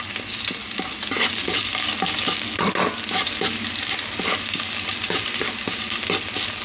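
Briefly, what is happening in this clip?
Minced garlic sizzling in hot oil in a metal wok while a wooden spatula stirs it, knocking and scraping against the pan.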